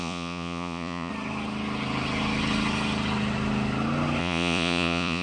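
Car engine running at a steady idle, then briefly rising in pitch a little under four seconds in, as from a light rev, before settling back.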